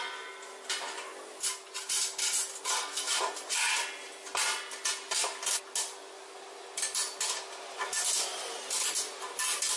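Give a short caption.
Large metal pot and steel strap fittings being handled: irregular clanks, knocks and clinks of metal on metal, some leaving a brief ring from the pot, over a faint steady hum.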